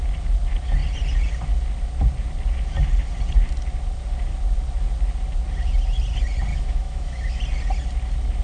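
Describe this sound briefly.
Wind buffeting an action camera's microphone on open water, a steady low rumble throughout.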